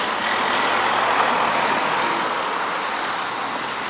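Road traffic noise: a vehicle going by out of sight, its tyre and engine sound a steady hiss that slowly fades.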